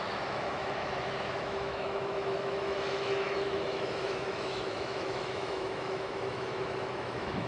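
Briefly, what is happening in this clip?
Boeing 747-400 freighter's four turbofan engines running at low thrust while it taxis: a steady jet rumble with a constant whining tone.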